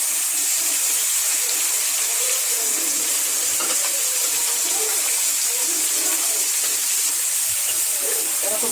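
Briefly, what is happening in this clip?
Small chapila fish frying in hot oil in a kadai.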